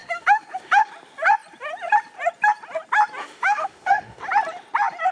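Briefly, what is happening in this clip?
Podenco hounds giving tongue in the scrub.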